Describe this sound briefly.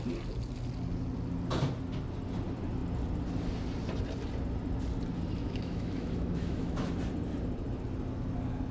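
Steady hum of running commercial kitchen equipment, including a conveyor pizza oven, holding a few constant low tones. Scattered short metal clinks and clatters come from kebab skewers and trays being handled.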